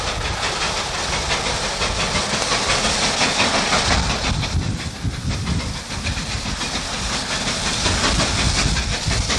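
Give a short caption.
Baldwin steam locomotive working hard as it approaches.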